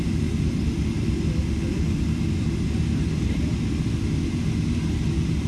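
Airliner cabin noise on the ground before takeoff: a steady low rumble from the engines and air system at idle, with a faint steady whine above it.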